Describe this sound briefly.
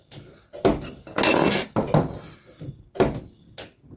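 Interior door moved on its freshly motor-oiled hinge: a string of irregular thunks and knocks.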